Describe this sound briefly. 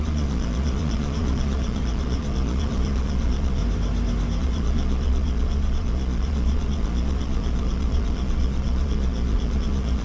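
Helicopter running steadily: a constant low rumble with steady humming tones over it.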